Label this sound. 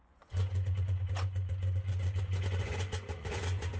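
snowmobile engine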